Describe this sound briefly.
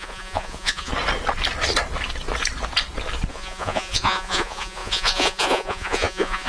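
A person biting and chewing a large spice-coated blood sausage in pig-intestine casing, close to a clip-on microphone: an irregular, continuous run of bites, chewing and mouth smacks.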